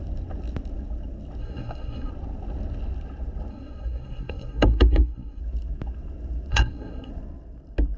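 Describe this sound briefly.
Muffled underwater rumble from an action camera in its housing on a fishing line with a descending device, with scattered clicks and knocks from the rig against the housing.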